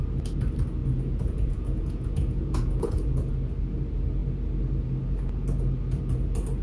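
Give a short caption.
Typing on a computer keyboard: irregular runs of keystrokes over a steady low hum.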